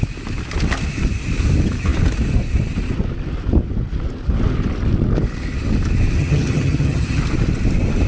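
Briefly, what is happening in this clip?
Wind rushing over the camera's microphone while a mountain bike descends a rough dirt trail at speed, with a steady run of knocks and rattles from the bike over bumps.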